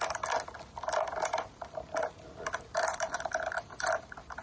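Foil blind-box bag crinkling and crackling in the hands, in irregular bursts of varying length.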